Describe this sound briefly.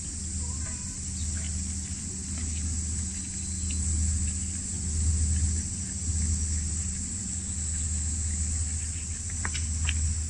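Steady high chirring of insects, with a low rumble underneath and a few faint clicks.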